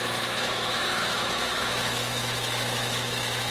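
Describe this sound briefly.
Electric workshop power tools running steadily.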